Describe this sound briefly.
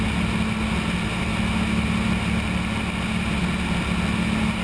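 Cessna 172's engine and propeller running steadily in level flight, heard from a camera mounted on the wing, with wind rushing over it.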